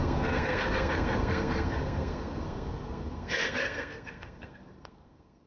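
A man's quick, breathy gasps coming in rapid pulses, then one louder gasp about three and a half seconds in. Everything fades away near the end.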